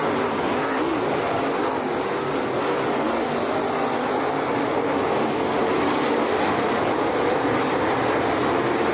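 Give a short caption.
A field of dirt late model race cars at racing speed on a dirt oval, their V8 engines a loud, steady, overlapping din.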